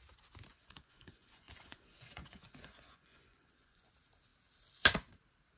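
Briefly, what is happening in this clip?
Paper and thin cardstock being handled: rustling and crinkling of a torn paper envelope and a folded card mailer being opened.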